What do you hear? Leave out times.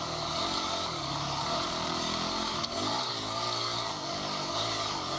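Dirt bike engine running hard along a rough trail, its pitch rising and falling again and again as the throttle is opened and closed, heard close up from the rider's own bike over a steady hiss.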